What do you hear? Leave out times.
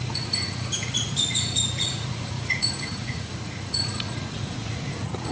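Short, high-pitched chirps in small groups, some stepping up and down in pitch, over a steady low rumble of outdoor background noise.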